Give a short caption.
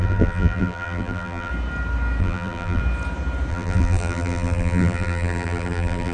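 MBTA HSP46 diesel-electric locomotive No. 2028 passing and pulling its commuter train away: a heavy low rumble from engine and wheels that slowly fades as the train moves off. Steady high tones continue throughout.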